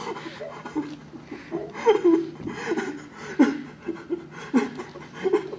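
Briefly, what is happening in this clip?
A person's nonverbal vocal sounds.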